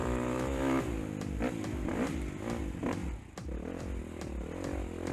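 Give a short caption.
Husqvarna dirt bike engine revving up and down as it is ridden over a rocky trail.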